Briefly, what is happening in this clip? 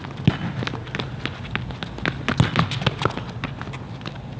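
A soccer ball being kicked and bouncing on a hard court.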